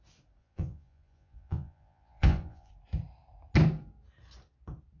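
Kitchen knife knocking on a plastic cutting board while cutting garlic: about six separate knocks at uneven spacing. The two loudest come about two and three and a half seconds in, with a faint ring after them.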